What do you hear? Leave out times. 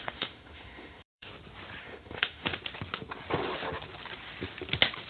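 Paper being folded and creased by hand: faint, irregular rustling and crinkling with small crackles.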